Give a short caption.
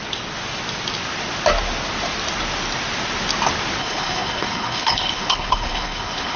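Steady rain falling, with scattered sharp drips and taps and a few louder knocks as small camping cookware and cups are handled.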